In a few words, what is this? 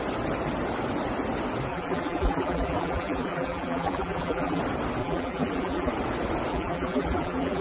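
ocean waves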